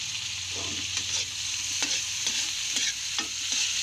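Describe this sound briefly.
Field crickets (kuliglig) frying in hot oil in a pan, sizzling steadily, while a slotted metal spatula stirs and scrapes through them.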